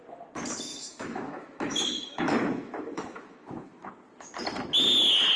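Basketball bouncing and sneakers squeaking on a wooden gym floor, echoing in the hall. Near the end a referee's whistle blows once, a steady shrill blast of about a second, the loudest sound here.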